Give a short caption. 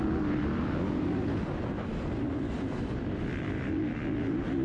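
Off-road motorcycle engines: the rider's own dirt bike revving up and down through the gears, with other dirt bikes running close around it in a crowded race start, heard from a helmet-mounted camera.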